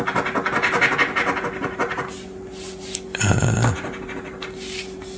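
Scratch-off lottery ticket being scratched, rapid rasping strokes lasting about two seconds, then a brief louder noise about three seconds in, over a faint steady hum.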